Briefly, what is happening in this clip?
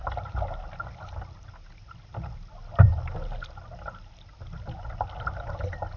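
Kayak paddling.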